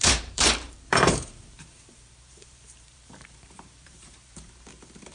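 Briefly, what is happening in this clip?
Claw hammer driving glued walnut dowels into drilled holes in a maple segment set on a wooden block.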